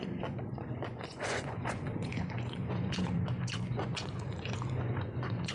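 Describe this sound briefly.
Close-miked chewing and biting of food, with many crisp crunches and wet mouth clicks.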